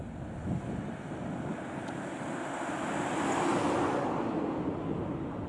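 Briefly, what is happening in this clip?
Single AN8800 diesel railcar, a Niigata Tekkosho light railcar, running past.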